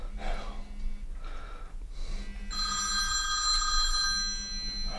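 A telephone ringing: one ring of about two seconds, starting just before the middle, with a faint low hum pulsing on and off beneath it.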